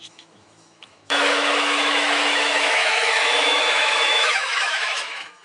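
A few light clicks, then an Evolution Fury miter saw starts suddenly and runs for about three seconds as its blade cuts down through a new wooden zero-clearance insert, making the insert's first kerf. The saw then winds down over about a second.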